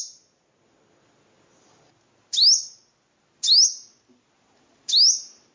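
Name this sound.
sunbird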